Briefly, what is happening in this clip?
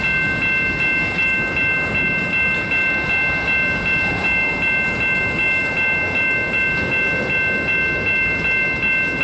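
Railway crossing bell ringing in quick, even strokes, still going after the train has cleared. Under it, the last tank cars of a freight train roll past with wheel rumble and clatter.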